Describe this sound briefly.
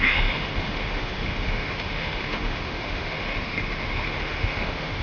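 Water washing along the hull of a small sailing dinghy under way, with wind rumbling on the microphone now and then and a couple of faint knocks.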